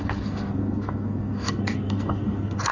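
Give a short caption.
Paper notebook pages being turned and handled by hand: scattered soft rustles and flips.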